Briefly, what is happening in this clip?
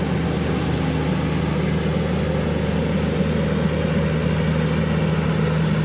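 Heavy diesel truck engines running in a steady low drone.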